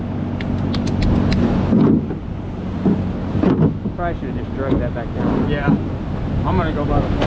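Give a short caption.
Pickup truck engine idling steadily.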